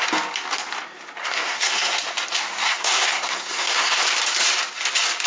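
Parchment paper rustling and crinkling as it is unrolled from its roll over a metal baking pan and torn off, in a run of irregular crackly rustles.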